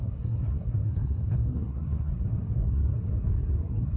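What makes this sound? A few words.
vehicle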